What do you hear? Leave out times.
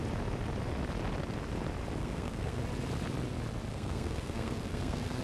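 3DR Solo quadcopter's motors and propellers humming steadily, heard close up from the drone's own camera, with wind noise on the microphone.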